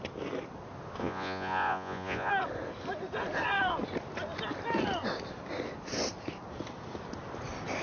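Indistinct, wordless human voices: several short calls that fall in pitch, between about two and five seconds in, with scattered light knocks around them.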